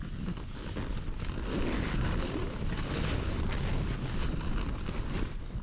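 Strong wind gusting against a tent, heard from inside: a low rumble that swells and eases, with the tent fabric flapping and snapping many times.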